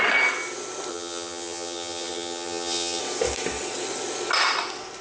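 Ginger and garlic hitting hot peanut oil in a wok: a sharp sizzle as they go in, settling into a steady sizzle, with a second flare of sizzle about four and a half seconds in as more goes into the pan. A faint steady whine from the induction burner runs underneath.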